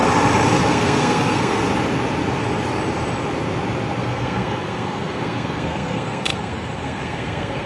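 A city bus running as it moves past and away, its engine and road noise slowly fading. A single brief click about six and a half seconds in.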